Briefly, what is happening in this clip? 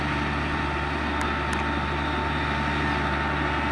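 New Holland T6050 tractor's diesel engine running steadily under load while pulling a 4-furrow Kverneland reversible plough through the soil.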